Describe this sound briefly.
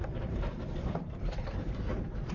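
Renault 4L driving over a rough dirt track, heard from inside the cabin: a steady low rumble of engine and tyres with frequent knocks and rattles from the body.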